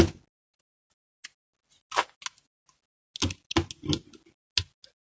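A few light clicks and knocks from a smartphone being set down and handled on a workbench mat. There is a single tap or two about two seconds in, a small cluster of knocks around four seconds, and one last click near five seconds.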